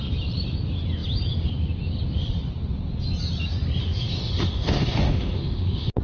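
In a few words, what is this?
outdoor ambience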